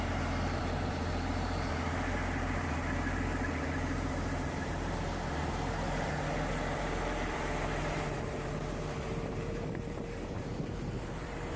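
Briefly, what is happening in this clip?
DOK-ING MV-10 mine clearance vehicle's diesel engine running steadily.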